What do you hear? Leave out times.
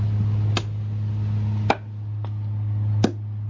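Meat cleaver chopping pork leg on a round wooden chopping board.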